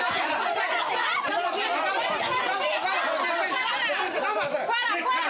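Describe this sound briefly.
A crowd of many people yelling and shouting over one another during a scuffle, a dense, unbroken mass of voices.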